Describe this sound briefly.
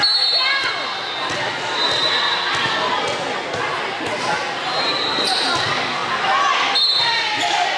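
Indoor volleyball match in a large gym: players' and spectators' voices echoing in the hall, short high sneaker squeaks on the court, and a few sharp knocks of the ball being played.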